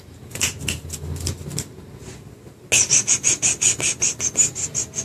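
A fast run of light finger clicks, about eight a second, from fingers flicked in front of a cat's face, starting about three seconds in. Before that, a few soft scattered clicks.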